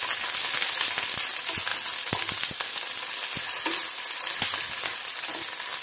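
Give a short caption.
Green chillies frying in hot mustard oil in a shallow pan: a steady sizzle with scattered sharp pops and clicks, while a steel ladle stirs them.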